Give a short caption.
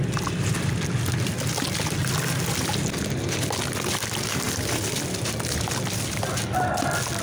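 Hands crumbling wet gritty clay blocks in a tub of water: water sloshing and splashing, with several sharp snaps and crunches as the chunks break apart, over a steady low background hum.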